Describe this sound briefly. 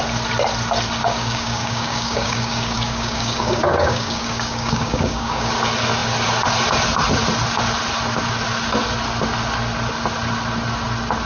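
Food sizzling in a frying pan while a wooden spoon stirs and scrapes it, with sharp taps of the spoon against the pan and bowl.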